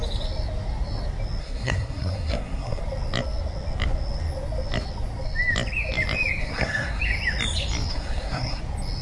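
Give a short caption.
Outdoor animal sounds.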